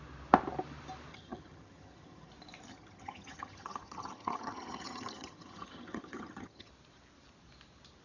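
A glass mug is set down on a wooden table with a sharp clink about half a second in. About three seconds in, hot water is poured from a stainless-steel kettle into the glass mug for about four seconds, then stops.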